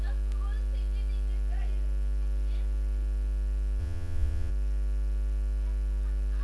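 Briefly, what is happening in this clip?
Steady low electrical mains hum with a buzzy row of overtones, with faint voices in the background now and then.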